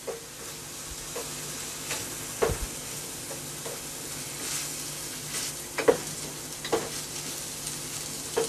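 Ground beef and diced potatoes sizzling faintly in a frying pan as a wooden spatula stirs them, with a few knocks and scrapes of the spatula against the pan.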